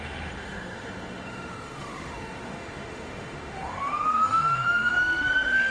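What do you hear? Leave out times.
Emergency vehicle siren wailing: a faint wail rises and falls.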